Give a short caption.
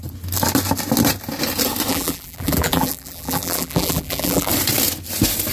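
Plastic shrink wrap cut with scissors and torn off a cardboard box.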